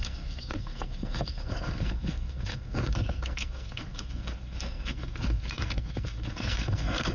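Plastic clicks, scrapes and rustling of hands working a car's cabin heater blower fan and its wiring loose from the fan housing under the dashboard. Irregular small clicks throughout, a sharp click about half a second in and a louder knock near the end.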